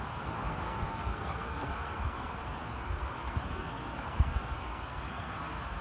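Outdoor ambience with wind buffeting the microphone in irregular low rumbling gusts, the strongest a little over four seconds in.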